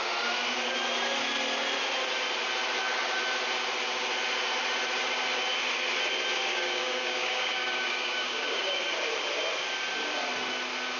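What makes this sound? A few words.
electric motor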